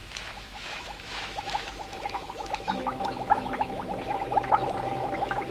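Rustling footsteps through leafy undergrowth. From about two and a half seconds in, water bubbling and gurgling in quick, irregular blips that grow louder.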